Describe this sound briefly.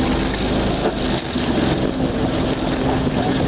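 Motorized outrigger boat's engine running steadily and loudly under a dense rushing noise, with a few wavering engine tones.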